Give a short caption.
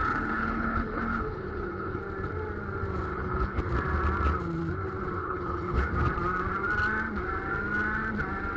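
Two-stroke 125 cc KZ shifter kart engine heard onboard at speed, its pitch rising again and again as it revs up and dropping back at each gear change.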